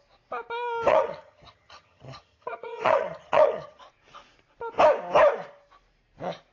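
Dog barking in drawn-out, pitched barks, in three bouts about two seconds apart and one short bark near the end.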